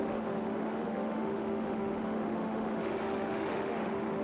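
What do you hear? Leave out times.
Steady drone of a car ferry's engines and machinery, heard on its enclosed car deck, with a low hum holding two steady tones.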